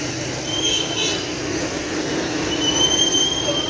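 Busy street noise with a high-pitched squeal twice, a short one about a second in and a longer one held for about a second near the end.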